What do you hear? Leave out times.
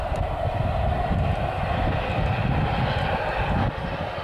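Turboprop engines of a BAe Jetstream 41 running as it taxis: a steady engine drone over a gusty low rumble of wind on the microphone.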